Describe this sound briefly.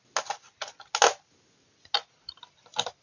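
Small LEGO plastic pieces being handled and pressed into place.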